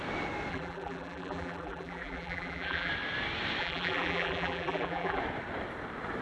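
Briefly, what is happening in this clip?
Steady rush of wind buffeting the microphone as the camera moves fast through open air, with faint thin whistling tones that come and go.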